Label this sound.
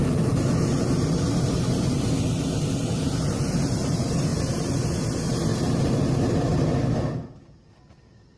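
balloon burner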